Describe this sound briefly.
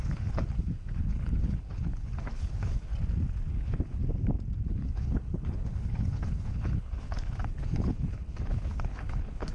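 Mountain bike descending a dirt trail: a continuous low rumble of tyres on dirt, with frequent knocks and rattles from the bike jolting over bumps and wind on the microphone.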